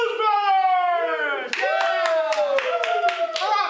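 A drawn-out man's vocal call that slides down in pitch, then a second one about halfway through, with quick hand claps joining under the second call.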